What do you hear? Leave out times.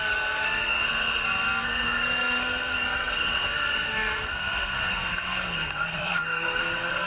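Yamaha YXZ1000R side-by-side's three-cylinder engine running hard on the dunes, heard from on board.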